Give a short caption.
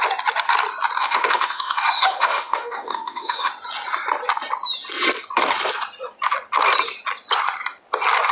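Nylon trimmer line being wound by hand onto a string trimmer's plastic spool head.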